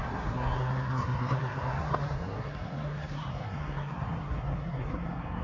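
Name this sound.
engine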